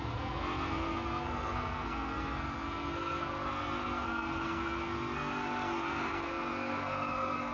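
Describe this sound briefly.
Fourth-generation Chevrolet Camaro doing a long burnout.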